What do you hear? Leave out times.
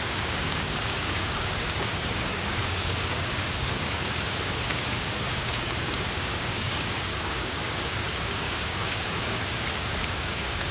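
Steady rain falling on tall grass and a leafy tree, a constant even hiss with a low rumble underneath.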